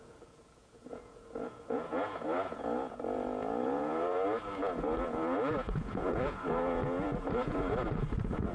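KTM EXC 250 dirt bike engine revving under throttle on a trail climb, its pitch rising and falling, coming in about a second in. From about halfway on it gets louder, with knocks and thumps from the bike over rough, muddy ground.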